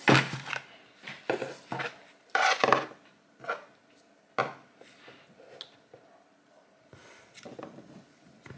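Handling noise from a GoPro Hero 11 Black action camera and its batteries: irregular sharp plastic clicks and knocks as they are picked up, set down on a desk and fiddled with, with short quiet gaps between.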